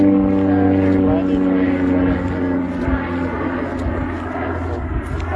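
A steady engine drone: a low hum with strong, even overtones, holding one pitch and slowly fading.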